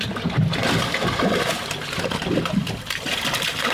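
Irregular splashing and slapping of water as a hooked fish thrashes at the surface beside the boat while it is reeled in, picking up about a second in.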